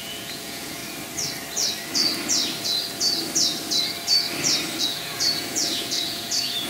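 A small songbird singing a long, even series of short, high, descending notes, about three a second, starting about a second in and stopping near the end, over a low steady outdoor background rumble.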